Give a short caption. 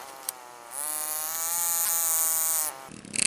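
Power-assisted engraving handpiece driving a graver as it cuts fine shading lines into a sterling silver ring.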